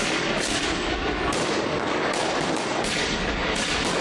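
Fireworks going off in quick succession: about ten sharp bangs at uneven intervals over continuous crackling.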